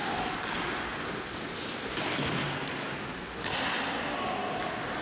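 Ice hockey rink during play: scattered thuds and knocks of pucks and sticks against the boards over a steady background noise, the loudest knock about two and a half seconds in.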